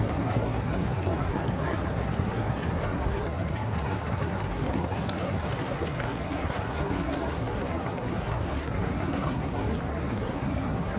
Ponte Luís I, Portugal Mapa Sonoro do Rio Douro Luis I bridge, Portugal Douro River Sound Map